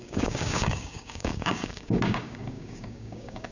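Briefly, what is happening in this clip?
Handling noise.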